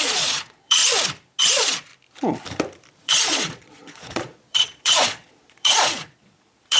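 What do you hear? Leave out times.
Electric RC truck's motor and gears whining under throttle.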